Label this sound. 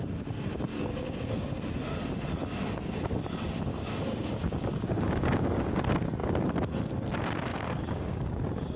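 wind noise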